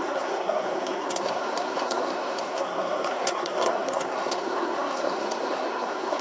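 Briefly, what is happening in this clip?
Steady indoor room hum and hiss, with scattered small clicks and ticks from the camera being handled.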